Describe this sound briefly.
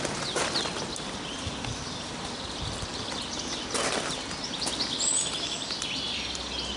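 Footsteps on a gravel path.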